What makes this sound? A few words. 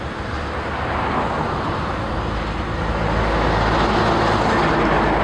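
freight train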